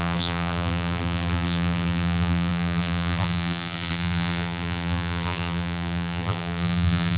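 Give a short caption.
Street traffic.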